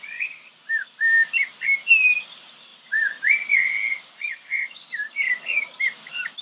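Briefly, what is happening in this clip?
Songbird singing: repeated warbling phrases, several of them ending in a fast high trill, with short pauses between them.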